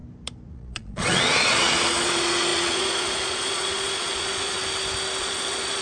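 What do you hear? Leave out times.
Nitto Kohki Atra Ace QA-4000 magnetic drill: two clicks of its switch lever.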